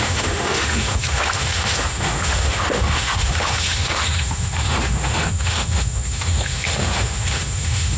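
Irregular wet rustles, snaps and squelches as water hyacinth stems and mud are handled at a muddy hole. They come every few tenths of a second at first and thin out in the last few seconds, over a low steady rumble.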